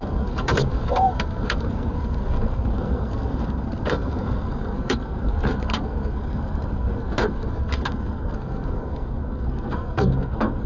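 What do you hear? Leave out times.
Hailstones striking a moving car's roof and windshield.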